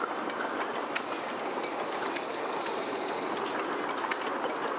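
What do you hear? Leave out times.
Miniature-railway passenger carriages rolling past close by: a steady rumble of steel wheels on rail, with many irregular clicks as the wheels cross the rail joints.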